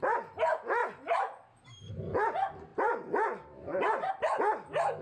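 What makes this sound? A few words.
dog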